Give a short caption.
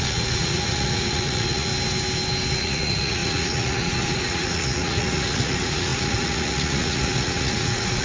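Steady roar of a vortex IR ring burner firing a 40 ft monotube steam coil, mixed with the hiss of steam jetting out of the coil's nozzle. A few steady tones run through the noise.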